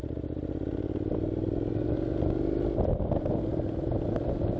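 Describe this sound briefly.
Honda NC700's 670 cc parallel-twin engine running at low road speed, its pitch rising slowly and falling back several times, with scattered knocks and clatter from riding over gravel.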